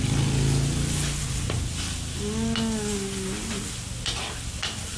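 Sliced onions, garlic and curry leaves sizzling in hot oil in a steel wok, stirred with a wooden spatula that ticks against the pan a few times: aromatics being fried until fragrant, the first stage of a fish-head curry. A low hum underlies the start and fades out.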